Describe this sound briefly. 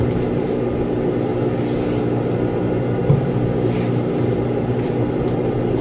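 Steady electric motor hum.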